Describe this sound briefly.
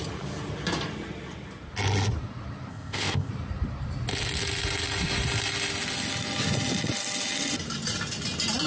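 Stick (arc) welding the butt seam of a rolled steel sheet hoop.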